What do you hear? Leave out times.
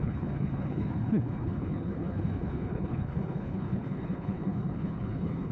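An engine running steadily with a low, even rumble.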